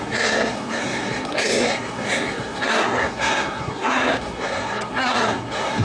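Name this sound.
breathing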